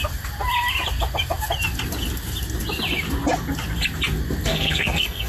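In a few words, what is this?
chicken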